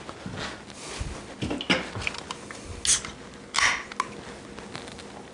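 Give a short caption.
An aluminium beer can being handled in a small room.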